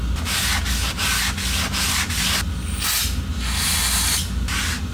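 Paper shop towel rubbing and wiping a metal clutch part clean, in quick, uneven scrubbing strokes about three a second, one louder stroke about three seconds in.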